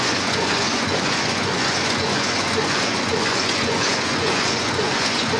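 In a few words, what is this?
paper cup machine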